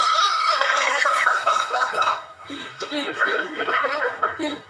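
Men laughing together, with a high, drawn-out laugh at the start.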